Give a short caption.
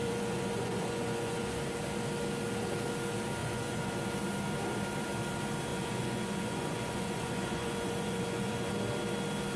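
Limtech Centaurus 510D CNC router at work routing ABS plastic sheet: the spindle gives a steady whine over the constant rush of the dust extraction.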